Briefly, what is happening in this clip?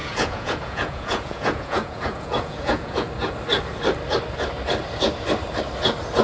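Steam locomotive working a train.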